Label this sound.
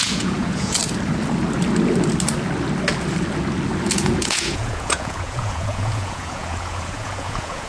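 knocks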